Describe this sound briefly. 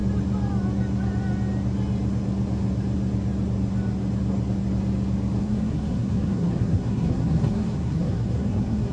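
Wake surf towboat's engine running at a steady speed, a constant drone.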